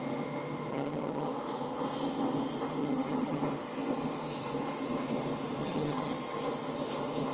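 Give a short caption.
Coffee roaster's cooling tray running with a freshly dropped small batch of roasted beans.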